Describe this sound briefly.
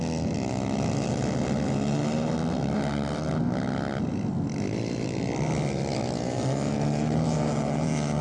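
A pack of racing quads (ATVs) running hard, several engines overlapping and revving up and down as they work around the track.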